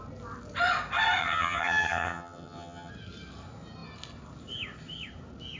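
A rooster crows once, starting about half a second in and lasting about a second and a half. Near the end a small bird gives a run of short falling chirps.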